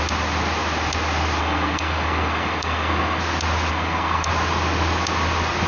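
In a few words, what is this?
aircraft engine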